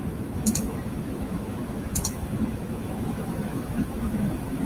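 Two quick double clicks, about a second and a half apart, from working a computer during a screen-recorded lesson, over quiet room tone.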